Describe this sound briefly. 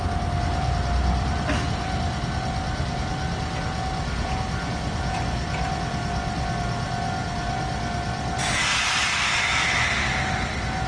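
Kotoden Nagao Line electric train at a station, giving a steady electrical whine.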